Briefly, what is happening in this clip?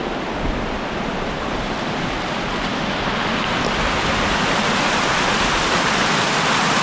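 Colorado River headwaters, a shallow mountain creek, rushing and splashing over rocks in small cascades, growing steadily louder as it gets nearer.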